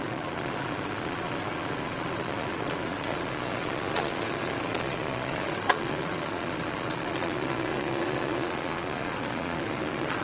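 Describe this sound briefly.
Komatsu PC40-7 mini excavator's diesel engine running steadily, with a few sharp knocks as the machine works demolition debris over a steel dumpster.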